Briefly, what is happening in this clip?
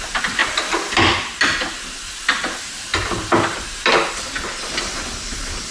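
Compressed air hissing out in short spurts from a still-pressurised air line fitting on the back of a bus dash air gauge as it is loosened with a wrench, among clicks and knocks of the wrench.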